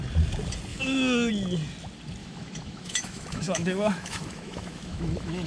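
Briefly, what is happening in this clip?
Water sloshing and water hyacinth leaves rustling as a man wades and reaches down among the pond plants.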